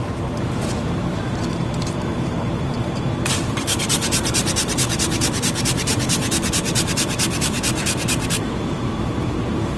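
Fast, even scraping strokes in kitchen food preparation, about eight a second for some five seconds, starting about three and a half seconds in, over a steady kitchen hum.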